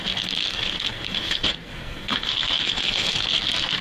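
Clear plastic garment bag crinkling and crackling as it is handled, with one sharp click a little before the middle.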